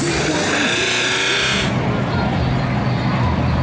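An off-road race vehicle's engine running, with a man's voice over it. A loud rushing noise stops abruptly about two seconds in.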